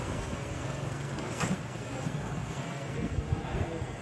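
Street ambience: a steady low hum with faint background chatter of several people, and one sharp click about one and a half seconds in.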